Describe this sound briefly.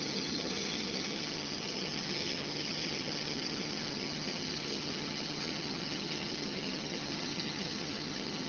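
HXE-9/13DT medium wire drawing machine running.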